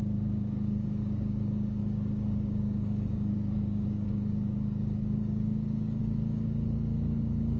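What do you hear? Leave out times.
Aprilia RS660's parallel-twin engine through a low-mounted Mivv Delta Race exhaust, heard from the rider's seat while cruising at steady revs.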